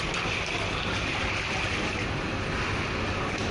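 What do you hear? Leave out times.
Steady background noise with faint wet slaps and soft clicks as a raw red snapper fillet is handled on a wet plastic cutting board.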